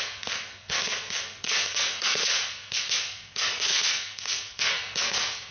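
Small Category 1 ground firework sparking along a gravel path, giving a steady run of short, sharp fizzing spurts, about two to three a second.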